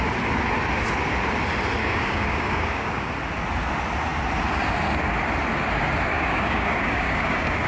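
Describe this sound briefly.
Wind buffeting the microphone outdoors.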